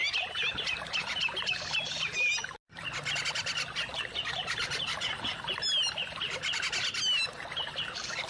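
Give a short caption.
Looped bird-lure recording of grey-cheeked bulbul (cucak jenggot) calls: a dense, rapid run of harsh chattering and chirping notes.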